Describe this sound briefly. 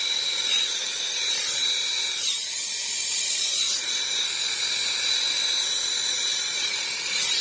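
Nitrogen hissing steadily through the heat pump's copper refrigerant lines, with a high whistle over the hiss. It is being purged through the lines before brazing so the joints do not oxidise.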